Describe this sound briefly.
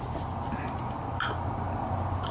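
A glass bottle being handled and raised to drink over quiet room tone.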